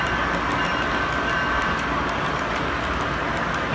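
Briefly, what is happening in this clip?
HO-scale model train cars rolling along the layout track, a steady rumble of small wheels on rail.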